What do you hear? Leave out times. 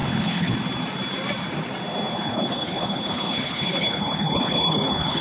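Traxxas Summit RC truck's electric motor and drivetrain whining in short spurts as it drives over gravel and climbs onto wooden planks, with tyres scrabbling and knocking on the wood.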